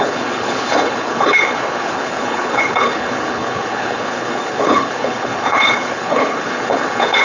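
Camshaft clinking lightly against the cam bearings and block as it is slid by hand into a 351 Windsor engine block: scattered small metallic taps with a short ring, the loudest about a second in.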